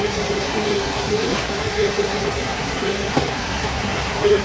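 Steady machine hum with a constant mid-pitched whine running through it.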